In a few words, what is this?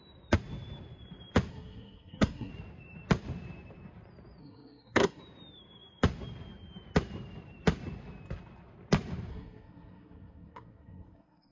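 fireworks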